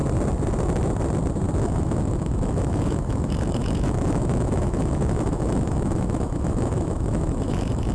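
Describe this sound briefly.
Loud, steady rush of wind on the onboard camera's microphone as the Multiplex Cularis RC glider flies.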